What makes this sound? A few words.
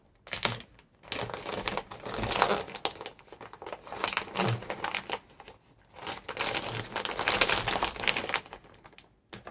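packaging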